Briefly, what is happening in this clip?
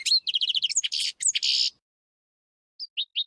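European goldfinch of the large 'major' form singing.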